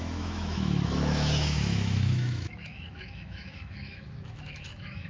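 A motor vehicle's engine rumbling close by, swelling louder and then cut off abruptly about halfway through. After that, quieter crunching clicks of a cat chewing dry kibble.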